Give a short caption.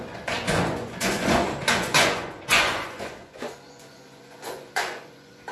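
Corrugated galvanized iron roofing sheets being lifted, shifted and laid on a concrete floor: irregular rattles, scrapes and clanks of thin sheet metal.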